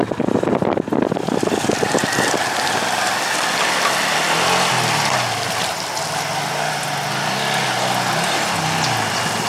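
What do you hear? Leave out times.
Motorcycles and cars driving past on a dirt road, engines running.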